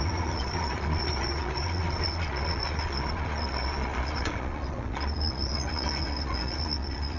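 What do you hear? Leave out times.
Komatsu D50P crawler bulldozer's diesel engine running steadily while working.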